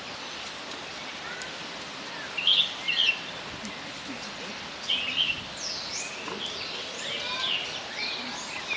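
Birds chirping: short, high chirps and quick sweeping calls come in clusters, first about two and a half seconds in and then more often over the second half, over a steady outdoor background noise.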